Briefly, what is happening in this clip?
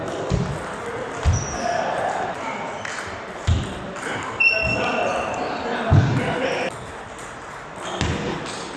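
Table tennis play in a large hall: a plastic ball clicking off bats and the table in short rallies, with occasional heavier thuds and brief shoe squeaks on the wooden sports floor. The hall's echo carries indistinct chatter from other players and spectators underneath.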